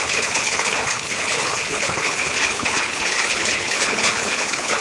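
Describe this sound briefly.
Heavy hail falling: a dense, steady clatter of countless hailstones striking the gravel ground and the sheds' metal door and roof.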